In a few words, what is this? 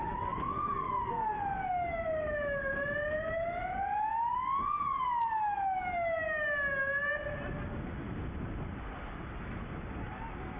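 siren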